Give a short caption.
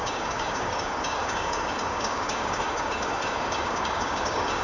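Freight train approaching from a distance: a steady rumble that grows slowly louder.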